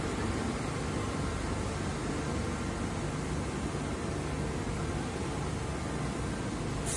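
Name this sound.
factory machinery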